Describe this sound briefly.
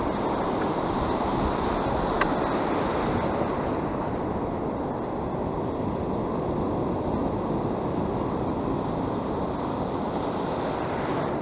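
Steady rush of ocean surf foaming and washing around a wader standing in the shallows, with a couple of faint clicks early on.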